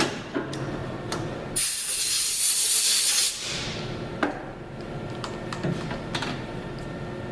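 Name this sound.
lathe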